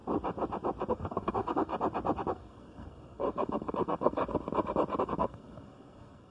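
A coin scraping the coating off a lottery scratch-off ticket in two spells of rapid back-and-forth strokes, each about two seconds long, with a pause between them.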